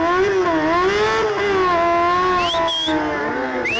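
Sportbike engine held at high revs, the pitch wavering up and down as the throttle is worked, spinning the rear tyre in a burnout; two short rising squeals come near the end.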